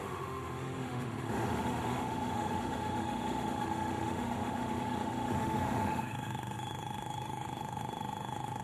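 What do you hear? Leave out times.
A motor engine running steadily with an even hum. Its pitch and loudness shift abruptly a few times.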